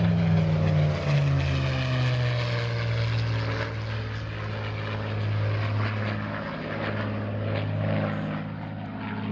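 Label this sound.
aircraft engine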